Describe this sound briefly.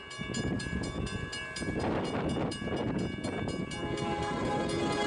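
An approaching Union Pacific freight train led by a GE C45ACCTE locomotive.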